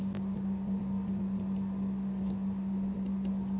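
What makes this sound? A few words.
hum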